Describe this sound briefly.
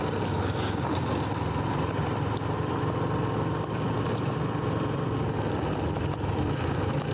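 Yamaha sport motorcycle's engine running steadily while riding, with heavy wind rushing over the microphone and the tyres on a rough gravel road.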